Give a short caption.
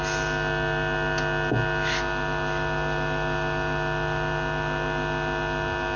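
Paradigm Atom woofer driven with a steady low test tone from an oscillator and amplifier, heard as a constant buzzing hum with overtones. The tone keeps the cone moving so it stays centred while the glue on the new foam surround sets. A few light clicks come through as the edge is pressed down.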